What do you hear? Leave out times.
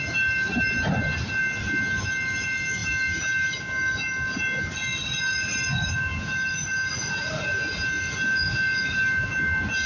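Long freight train of autorack cars rolling steadily past a level crossing: a continuous low rumble of wheels on rail, with a steady high-pitched wheel squeal running over it.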